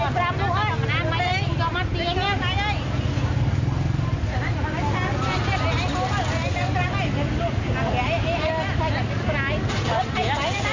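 Voices talking in a busy market over a steady low rumble of engines and traffic.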